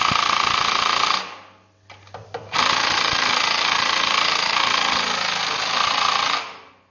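Porter-Cable 20-volt cordless impact wrench hammering as it spins a Champion portable generator's engine over in place of the broken pull rope. It runs in two long bursts, stopping for about a second in between. The engine does not catch.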